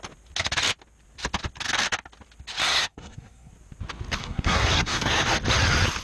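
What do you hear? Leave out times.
Scraping and handling noises.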